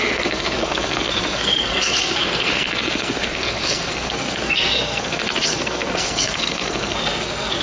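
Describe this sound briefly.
Rain forest ambience: a stream running steadily.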